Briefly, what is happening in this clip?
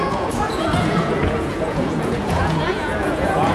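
Indoor soccer ball being kicked and bouncing on a wooden sports-hall floor, with voices calling, all echoing in the large hall.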